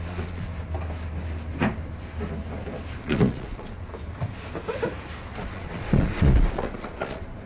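Handling thumps of a cardboard mystery box being fetched and set down on a table: a few light knocks, then a loud low double thump near the end as the box lands.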